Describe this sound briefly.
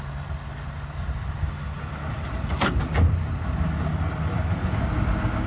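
Heavy diesel engine of construction machinery running.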